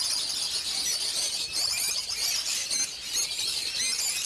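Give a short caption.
Many caged lovebirds chattering together: a dense, continuous chorus of high-pitched chirps and squeaks.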